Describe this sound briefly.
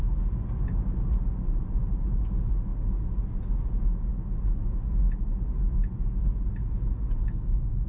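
Road noise inside a Tesla electric car's cabin while it drives on a city street: a steady low tyre and road rumble.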